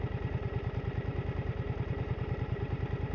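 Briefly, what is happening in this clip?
Motorcycle engine idling with an even, steady beat and a few light clicks.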